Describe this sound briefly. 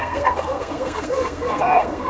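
A flock of birds calling at once: a steady din of many short, overlapping honking calls.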